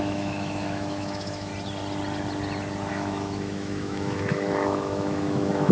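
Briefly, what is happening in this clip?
Distant Cygnet SF-2A homebuilt light aircraft in flight, its piston engine and propeller droning steadily and sounding strong.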